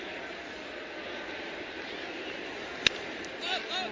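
Ballpark crowd murmur, then one sharp crack of a bat hitting a baseball about three seconds in, a ball that is popped up.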